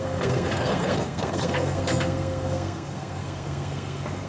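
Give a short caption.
JCB 3DX backhoe loader's diesel engine running steadily while the backhoe bucket digs into soil, with repeated knocks and scrapes from the bucket and its linkage scattered through.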